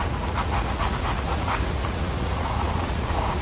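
Pencil drawing on stretched canvas: faint, short scratchy strokes, several a second.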